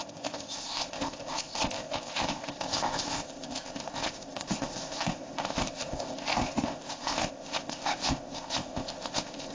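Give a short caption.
Fingernails scraping and peeling crumbly pink clay off a clear ridged plastic container. It makes a dense, irregular run of crackling, crunching and tearing clicks.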